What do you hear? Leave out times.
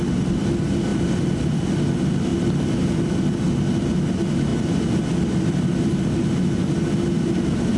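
Cabin noise inside a Boeing 737-800 taxiing, its CFM56-7B turbofans running steadily at taxi power: a low, even rumble with a steady hum and a faint higher whine above it.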